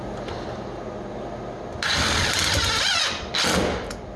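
Cordless impact driver driving a screw up through a dishwasher mounting tab into the underside of the countertop. It runs in one burst of about a second, stops briefly, then gives a second short burst.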